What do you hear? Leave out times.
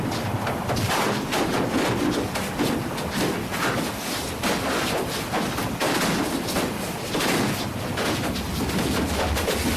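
Continuous close-up clatter of hands handling and fitting the plastic and metal parts of a Xerox Phaser 6000 laser printer: dense irregular clicks and knocks, with bumping right at the microphone.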